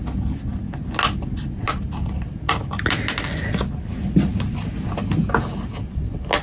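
Small metal brads (split-pin paper fasteners) being pushed through mat board and their prongs spread by hand, giving about eight sharp, irregularly spaced clicks and taps.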